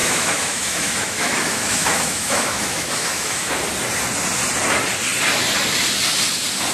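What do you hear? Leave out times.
Cross flow chain shredder running and shredding washing machines and refrigerators, with a steady heavy drone and a thin steady whine.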